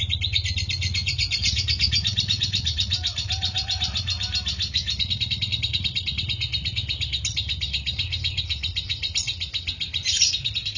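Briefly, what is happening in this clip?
Lovebird ngekek: a rapid, high chattering trill.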